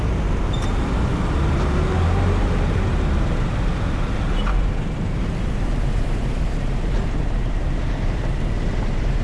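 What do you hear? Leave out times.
Car driving through city traffic: steady road noise with a low engine hum.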